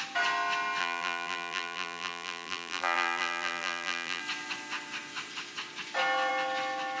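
Bells struck three times, about three seconds apart. Each strike sounds a different cluster of pitches and rings on, fading slowly, over a quick, even ticking.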